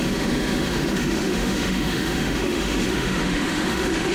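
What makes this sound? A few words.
freight train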